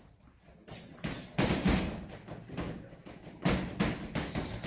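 Boxing gloves landing punches during a sparring session: a run of sharp slaps and thuds at irregular intervals. The loudest come about two seconds in and just before four seconds, after a quieter first second.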